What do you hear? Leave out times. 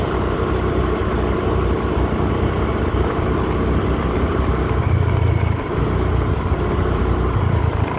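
A vehicle driving along a road.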